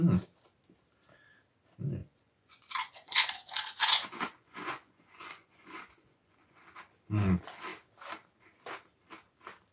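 Smith's Double Crunch potato chips being chewed: loud crunching at the start, a second loud bout about three seconds in, and softer chewing crunches in between and after.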